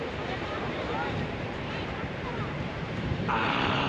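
Steady wash of surf with wind on the microphone and faint voices in the background; about three and a half seconds in, a man breaks in with a loud open-mouthed exclamation.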